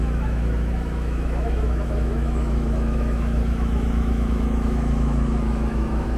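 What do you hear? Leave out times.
Busy street ambience: a steady engine hum and low rumble, with people talking in the background.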